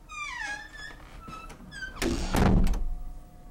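A door creaking in squeaks that fall in pitch, then a loud slam about two seconds in.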